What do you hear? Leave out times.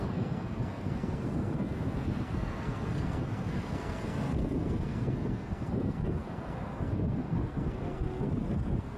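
Street traffic and a Luas light-rail tram rolling slowly past, a steady low rumble.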